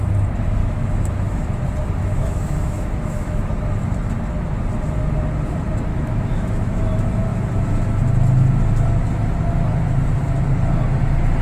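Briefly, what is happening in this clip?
Coach bus on the move, heard from inside the cabin: a steady low rumble of engine and road noise, with a faint whine that slowly rises in pitch.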